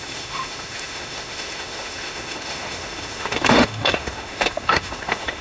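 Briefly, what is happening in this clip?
Fresh apple juice trickling steadily from a basket cider press into a plastic tub.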